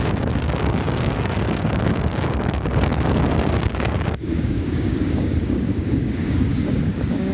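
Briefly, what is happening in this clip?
Wind buffeting the microphone over small waves breaking on the shore, a steady loud rush.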